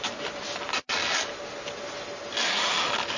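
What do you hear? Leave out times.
Cotton-gloved hands handling a bridle-leather zip wallet: rubbing and scraping on the leather and brass zipper edge.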